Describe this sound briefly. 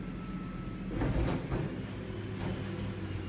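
Diesel engine of a container top-loader running and revving up and down several times as the mast works.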